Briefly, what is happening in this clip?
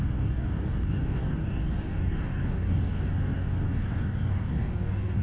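Daewoo BH117H bus's diesel engine heard from inside the cabin, pulling under acceleration.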